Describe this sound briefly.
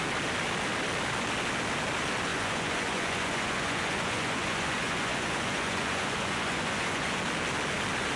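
Steady rush of wind over an externally mounted camera on a light aircraft in cruise flight: an even, unbroken hiss-like noise with no distinct engine note.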